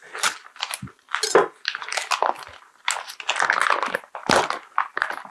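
Vacuum-sealed plastic packaging around a rack of raw pork ribs being slit with a knife and peeled off the meat: faint, irregular crackling and rustling, with a few sharper crackles.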